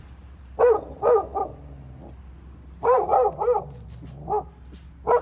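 Dogs in wire crates barking in short bursts of two to four barks each, about ten barks in all.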